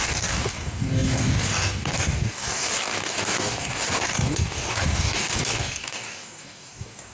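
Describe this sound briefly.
Footsteps in rubber boots through leaf litter and shallow muddy water.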